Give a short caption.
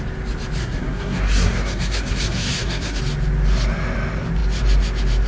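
Graphite pencil shading on paper: many quick, scratchy back-and-forth strokes rubbing tone into a sketch.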